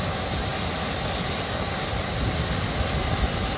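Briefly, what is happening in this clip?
Long freight train of double-deck car-transporter wagons passing on the main line: a steady rumble and rattle of wheels on rail.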